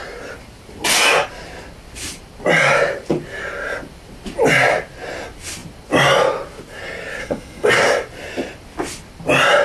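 A man's forceful exhalations during sit-ups: one short, sharp breath out with each repetition, about six in a steady rhythm roughly every second and a half, with fainter breaths in between.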